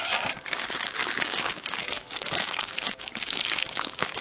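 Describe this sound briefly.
Thin clear plastic bag crinkling and rustling as it is snipped open with scissors and handled to pull a small plastic toy figure out, with many small crackles throughout.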